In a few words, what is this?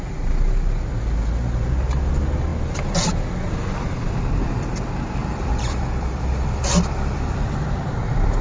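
car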